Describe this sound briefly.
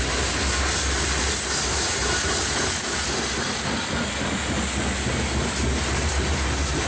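Freight train of coal hopper cars rolling steadily past, steel wheels running and clicking over the rail.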